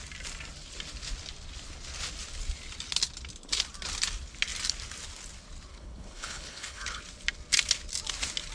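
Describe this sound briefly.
Rustling and crackling of cut bamboo and leafy branches being handled, with irregular snaps and crunches.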